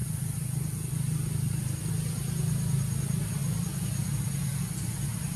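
A steady low hum like an engine idling, with a constant high hiss above it.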